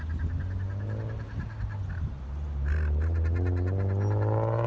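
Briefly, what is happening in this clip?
Two cars drive off one after the other, each engine rising in pitch as it accelerates away. After them, ducklings peep in quick repeated high chirps.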